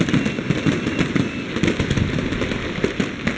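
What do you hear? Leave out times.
Aerial fireworks display: many shells bursting in quick succession, a dense, unbroken stream of bangs and crackles.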